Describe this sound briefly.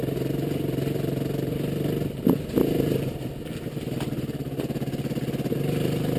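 Trail motorcycle engine running at low speed, its pitch rising and falling with the throttle, with a few short knocks and rattles along the way.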